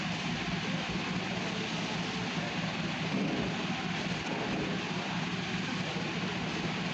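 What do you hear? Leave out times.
Massey Ferguson tractor's diesel engine idling steadily, a constant low hum with a dense hiss over it.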